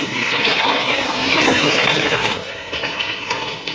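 Aloo gobi matar curry sizzling and crackling in a pot while a ladle stirs it; the hiss eases off after about two and a half seconds.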